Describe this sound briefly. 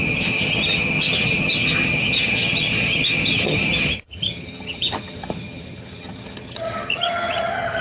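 Ducklings peeping in short, high chirps over a steady background hum.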